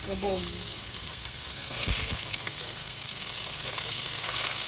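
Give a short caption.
Sliced bamboo shoots sizzling in hot oil in a steel wok as they go in and are stir-fried with a metal spatula.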